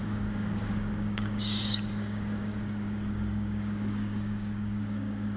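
A steady low hum with a faint hiss from the microphone and sound system, and a brief high squeak about two seconds in.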